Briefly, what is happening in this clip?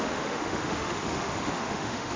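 Wind buffeting the phone's microphone over water washing against a kayak at sea.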